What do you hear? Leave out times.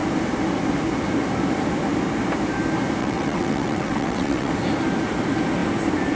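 Steady cabin noise inside a Boeing 767-300ER in flight: the jet engines' and airflow's even roar with a low hum and a few faint steady tones above it.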